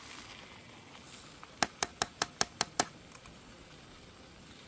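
A quick run of seven sharp clicks, about five a second, starting a little under two seconds in.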